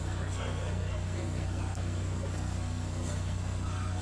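Steady low drone of a fire apparatus diesel engine idling, from a parked aerial ladder truck, with faint voices in the background.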